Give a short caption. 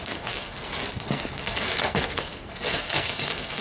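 Printed wrapping on a parcel box being torn and peeled off by hand, with irregular sharp crackles and short rips of crumpling wrapping.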